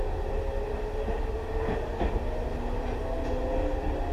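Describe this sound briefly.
Tobu 6050 series resistance-controlled train with TM-63 traction motors, running on the rails. The motor whine rises slowly in pitch as the train gathers speed, over a steady rumble from below, with a few clicks from the wheels.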